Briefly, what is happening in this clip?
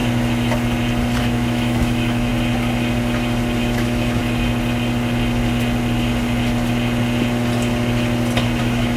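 Hamilton Beach microwave oven running mid-cycle with a steady electrical hum.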